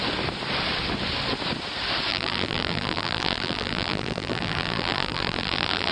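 Wind buffeting the microphone over the rush and splash of water along the hull of a J/105 keelboat under sail in choppy water.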